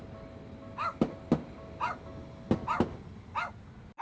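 A dog barking repeatedly, about once a second, with a few sharp knocks between the barks. The background noise cuts off suddenly near the end, leaving the last bark alone.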